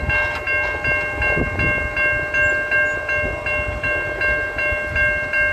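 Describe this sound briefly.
Railway level-crossing warning bell ringing in a steady, even rhythm. Under it.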